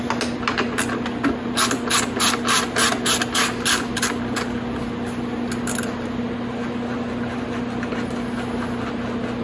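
Socket ratchet clicking in quick, uneven runs as it backs out a headlight mounting bolt, stopping a little under halfway through. A steady low hum runs underneath.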